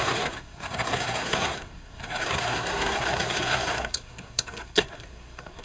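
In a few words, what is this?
sewing machine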